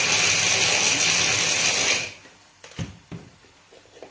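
Electric mini chopper running, grinding mixed nuts, then switched off about two seconds in; two light knocks follow.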